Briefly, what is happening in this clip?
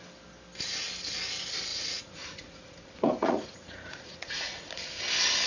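Clicks and knocks as a stone cylinder hone and its drill are handled and set into the bore of a Briggs & Stratton 14.5 HP OHV engine cylinder.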